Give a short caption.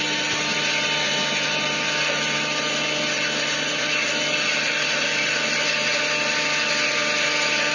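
Belt-driven beater-type powdering mill (pulverizer) running steadily while grinding dried turmeric into powder: a continuous loud mechanical whir with a constant motor hum.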